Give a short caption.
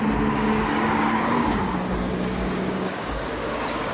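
Street traffic: a motor vehicle's engine running steadily close by.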